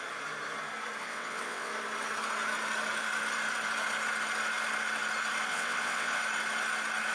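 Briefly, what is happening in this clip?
Manual milling machine converted to CNC, its spindle running and the cutter machining metal.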